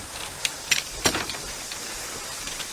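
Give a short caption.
Steady hiss of rain with scattered sharp clicks and knocks.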